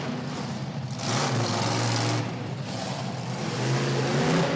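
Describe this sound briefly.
Monster truck's V8 engine revving in a series of throttle surges.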